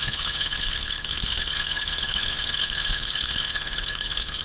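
Wound-up clockwork motor of a Kovap tinplate ladybird toy whirring steadily as the toy runs along a tabletop, with a few low thumps.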